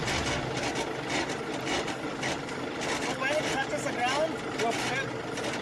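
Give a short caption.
Semi-trailer landing gear being hand-cranked down: the crank handle and gearbox turning over and over with a steady run of clicks and grinding.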